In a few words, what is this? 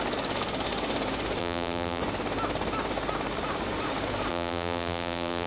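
helicopter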